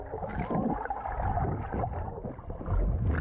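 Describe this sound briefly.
Water heard through an action camera submerged underwater: muffled sloshing, bubbling and rumbling, with scattered small clicks.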